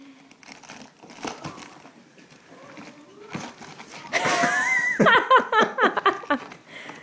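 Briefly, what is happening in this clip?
A ferret rummaging among socks in a wooden drawer: soft rustling and scattered light knocks.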